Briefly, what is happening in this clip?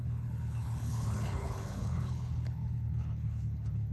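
Seagull Sport Cruiser RC model airplane flying past.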